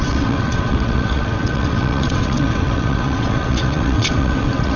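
A handful of sharp light clicks and taps from small screws and plastic 3D-printer extruder parts being handled, the sharpest about four seconds in, over a steady background hum.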